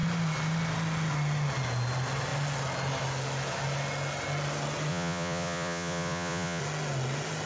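Classic super stock pulling tractor's engine running hard under load as it drags the weight sled, a loud steady drone whose pitch steps down slightly about one and a half seconds in.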